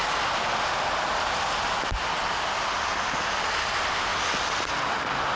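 Steady hiss of heavy rain and tyres on wet pavement as a pickup truck drives off, with a few sharp taps, the loudest about one and a half seconds in.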